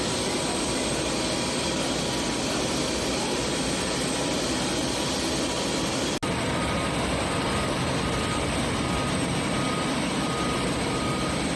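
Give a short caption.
Loud, steady whine and rush of the machinery powering a Boeing 747's hydraulics during a landing gear retraction test on jacks, echoing in a hangar.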